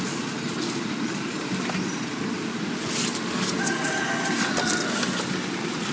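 Outdoor background with a steady low rumble, scattered light clicks and scuffles, and a faint drawn-out pitched call, likely a bird, about three and a half seconds in that lasts under a second.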